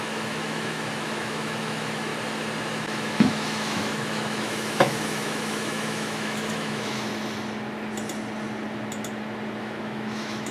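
Desktop computer running: a steady fan hum with a constant low tone, and a second, lower tone that drops out about six and a half seconds in. Two sharp clicks come about three and four and a half seconds in.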